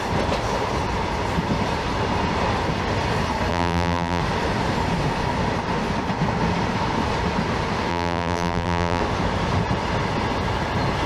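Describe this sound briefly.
Passenger coach of the 14707 Bikaner–Dadar Ranakpur Special running at speed: steady, loud rumble and rattle of the wheels on the track, unbroken throughout.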